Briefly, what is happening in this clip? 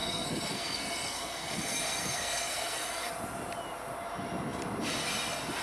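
Kansas City Southern diesel freight locomotives rumbling slowly past as the train turns through a curve, with steady high-pitched wheel squeal over the rumble.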